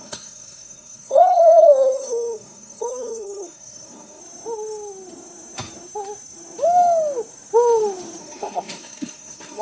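Bird calling over and over in short notes that rise briefly and then fall, about one a second, the loudest about a second in. A steady high drone runs beneath, and there are two sharp clicks, one near the start and one about five and a half seconds in.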